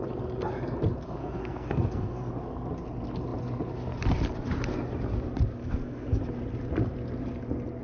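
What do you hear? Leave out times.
A bass boat's motor hums steadily.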